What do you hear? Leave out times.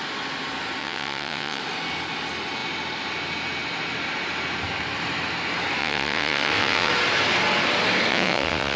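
Diesel school bus driving out of a tunnel along a gravel road and passing close by.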